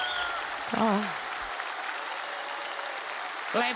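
Studio audience applauding after a sung performance, with one short call from a voice about a second in.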